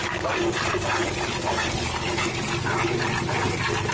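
Cow being milked by hand: squirts of milk hissing into the milk bucket in a steady rhythm, about two or three a second.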